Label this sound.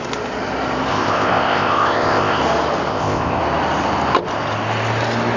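traffic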